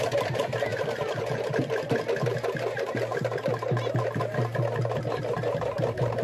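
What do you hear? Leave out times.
Traditional Langoron dance of Matupit Island, Papua New Guinea: a group of men chanting together over a fast, even percussive clatter.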